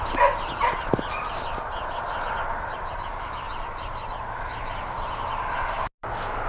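Sheepdog puppy giving two short yips about half a second in, over a steady background hiss.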